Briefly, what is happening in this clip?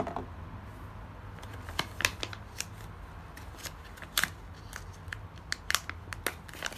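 Irregular small clicks and crinkling, as of packaging or objects being handled, in a small room.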